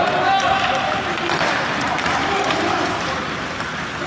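Ice hockey rink sound: spectators calling out in drawn-out voices over a steady background of rink noise, with one sharp crack about one and a half seconds in.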